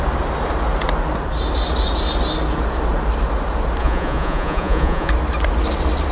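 Pileated woodpecker tapping at birch bark, a few scattered sharp taps rather than a steady drum, over a steady low rumble. A small bird trills high and quickly about one and a half seconds in, with more high notes about five and a half seconds in.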